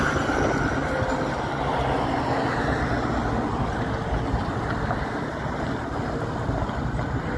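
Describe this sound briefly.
2008 Ford F-450 service truck driving slowly past.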